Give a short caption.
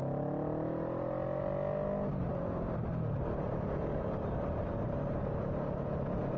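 Motorcycle engine pulling away.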